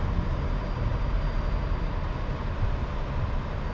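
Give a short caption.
Steady low rumble of street traffic.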